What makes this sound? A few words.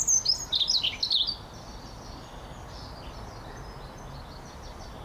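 bird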